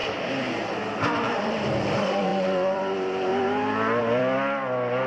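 Open-wheel single-seater race car's engine, low on revs through a hairpin, then accelerating away with the revs climbing over the last few seconds.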